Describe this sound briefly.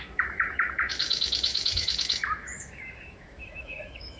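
Nightingale singing in separate phrases of rapid repeated notes, fast trills and harsh rattles, with short pauses between them.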